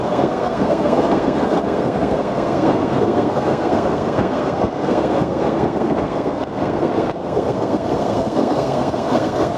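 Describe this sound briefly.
Motorcycle running on the road at riding speed, its engine note mixed with steady wind rush on the microphone.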